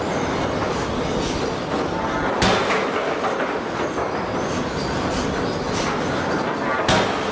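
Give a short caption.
Steady forge-shop din.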